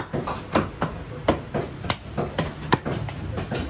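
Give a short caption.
A heavy curved cleaver chopping beef on a wooden chopping block.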